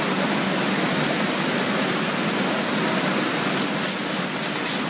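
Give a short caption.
Plastic shredder running under load as plastic film and big bags are fed into its hopper and torn up by its rotating and fixed blades.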